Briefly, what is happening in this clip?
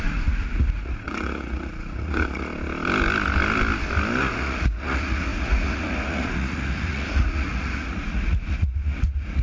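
Yamaha motocross bike's engine under race throttle, heard from a camera mounted on the bike, its revs rising and falling again and again through the track's corners and jumps.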